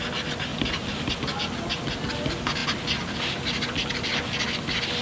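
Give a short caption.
Felt-tip marker writing block capitals on paper: a quick run of short, soft scratching and squeaking strokes.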